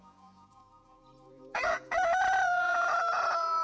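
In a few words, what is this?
rooster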